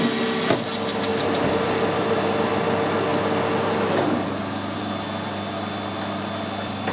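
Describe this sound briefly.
Metal lathe taking a turning cut on the outside of a bearing housing with a carbide insert tool: the motor and gear whine runs steadily under the hiss of the cut.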